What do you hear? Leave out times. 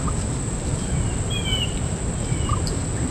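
A flock of wild turkeys feeding, giving scattered short high chirping calls, several of them falling in pitch.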